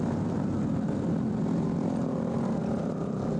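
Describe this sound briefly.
Motorcycle engine running steadily while riding among a group of other motorcycles, mixed with wind rushing over the microphone.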